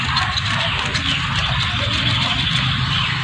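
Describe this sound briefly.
Knife blade scraping the scales off a small whole fish: a run of faint, quick scraping clicks, over a background with a few short chirps.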